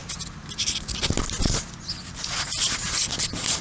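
Close scraping and rustling with two sharp knocks about one and a half seconds in, then more clicks near the end: handling and digging noise right at the microphone.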